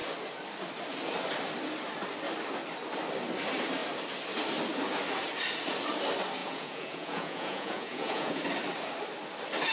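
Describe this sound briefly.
A freight train of loaded bogie hopper wagons rolls past at speed with a steady rumble and the rhythmic clatter of wheels over rail joints.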